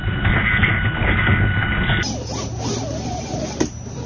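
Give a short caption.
Scale RC rock crawler's brushed electric motor and gear drivetrain whining as it creeps over rock, the whine's pitch wavering up and down with the throttle.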